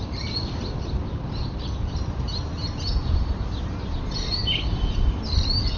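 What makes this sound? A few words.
bird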